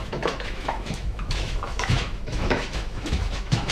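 A run of short knocks and clatter, like dishes and utensils being handled on a kitchen counter, over a steady low hum.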